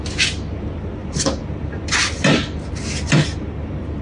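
Kitchen handling sounds: a few short scrapes and rustles, then two sharp knocks about a second apart, as freshly baked buns are shifted from the hot baking tray onto a cooling rack.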